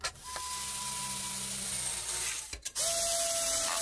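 Electric drill running in two bursts, a steady motor whine over a hiss, the second burst louder and at a lower pitch, and it stops abruptly.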